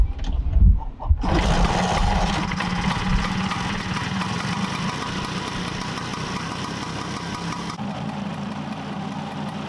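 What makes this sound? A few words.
scooter engine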